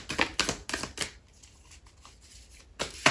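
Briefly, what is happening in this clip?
A Star Trek: The Next Generation tarot deck being shuffled by hand.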